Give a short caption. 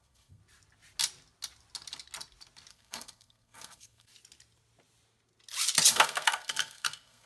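Beyblade spinning tops clashing in a plastic stadium: sharp, irregular clacks as they strike each other and the walls.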